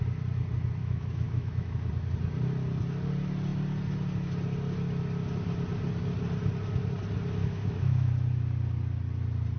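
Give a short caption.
ATV engine running steadily on a dirt trail, heard from the rider's own machine.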